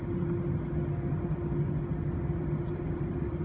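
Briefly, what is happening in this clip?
Cabin drone of an Airbus A320-200's jet engines at steady taxi power, heard from a seat over the wing: a low rumble with a constant hum and whine that neither rises nor falls.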